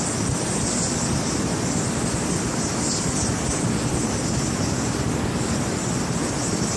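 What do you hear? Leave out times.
Wind buffeting the microphone in a steady low rumble.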